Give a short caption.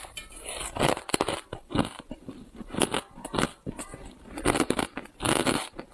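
Close-up crunching of granular shaved ice being bitten and chewed, a rapid run of crisp crackles that keeps going without a break, mixed with a metal spoon scraping through the ice in a plastic tray.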